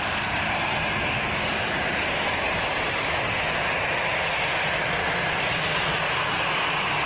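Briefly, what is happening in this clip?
Airbus A320 airliner's jet engines running at low power on the ground: a steady rumble with a thin high whine above it.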